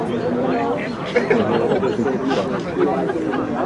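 Chatter of several people talking at once, their voices overlapping, with one brief sharp sound about one and a half seconds in.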